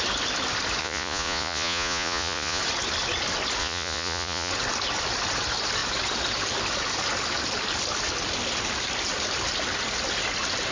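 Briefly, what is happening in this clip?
Steady rushing noise of running water, even throughout with no distinct knocks or calls.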